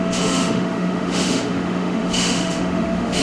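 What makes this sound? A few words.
servo motor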